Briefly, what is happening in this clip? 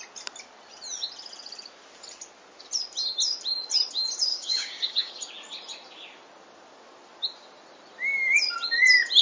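Common blackbird singing in separate phrases with pauses between them: low fluting notes, each phrase trailing off into high, squeaky twittering.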